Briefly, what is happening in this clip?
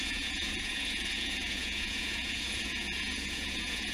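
Helicopter hovering close overhead with an underslung load on a long line: steady rotor and turbine noise with a high whine over a low rumble.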